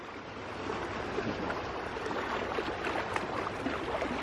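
Sea water lapping and sloshing close by, a steady wash with many small splashes.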